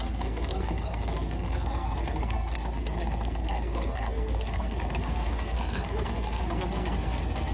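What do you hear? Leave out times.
Busy street ambience: indistinct chatter of passers-by, some in foreign languages, over a steady low rumble, with many small knocks throughout.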